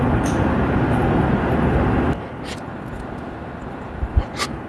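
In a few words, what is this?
tap wrench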